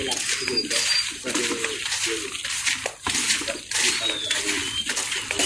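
Footsteps shuffling on a sandy dirt trail about once a second, with birds calling: low wavering calls and a few short high chirps.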